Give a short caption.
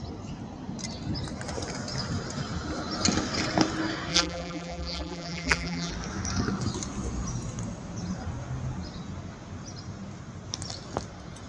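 Handling noise from a smartphone being moved around in the hand: fingers rubbing and brushing against the phone near its microphone, with scattered small clicks and taps.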